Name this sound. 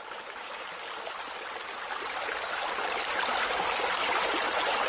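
waterfall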